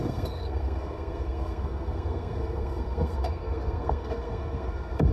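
Steady low rumble, with two sharp knocks about a quarter of a second apart a little after four and a half seconds in.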